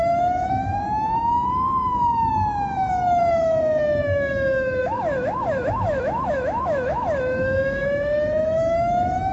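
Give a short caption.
Ambulance siren.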